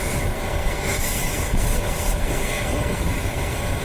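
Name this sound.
beep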